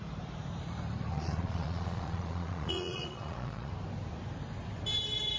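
Two vehicle horn toots over a steady low rumble of traffic: a short one about two and a half seconds in and a longer, held one near the end.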